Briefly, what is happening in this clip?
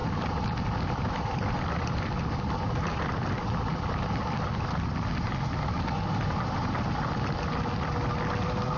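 Motorcycle engine running at a steady cruise under heavy wind noise.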